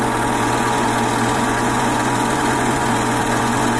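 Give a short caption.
Film projector running: a steady, even mechanical hum and whirr of its motor and film transport that holds unchanged throughout.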